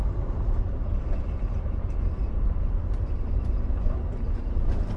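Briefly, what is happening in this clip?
Volvo semi-truck's diesel engine running while the truck rolls slowly, heard from inside the cab as a steady low drone.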